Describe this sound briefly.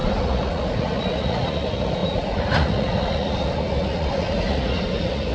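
Auto rack freight cars rolling past on steel wheels: a steady rumble with a constant hum and scattered sharp clicks from the wheels on the rails.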